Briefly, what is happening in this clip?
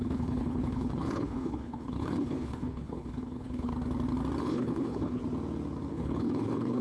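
Harley-Davidson Twin Cam 88 V-twin, just started, exhausting through Vance & Hines Straightshots slip-on mufflers with Super Quiet baffles.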